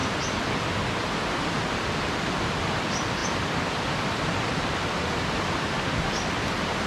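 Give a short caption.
Steady rush of a fast-flowing rocky river.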